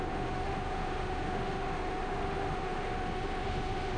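Cabin noise of an MD 600N NOTAR helicopter in flight: a steady rush with a constant two-note hum, from its Rolls-Royce 250-C47M turbine and rotor system.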